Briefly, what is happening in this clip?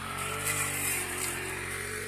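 Petrol brush cutter running while it cuts grass, its engine pitch rising and falling with the throttle.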